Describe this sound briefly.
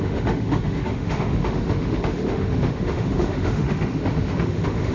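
Pakistan Railways Green Line Express passenger coach running on the track, heard from an open doorway: a steady loud rumble of wheels and carriage, with the clickety-clack and clicks of the wheels on the rails.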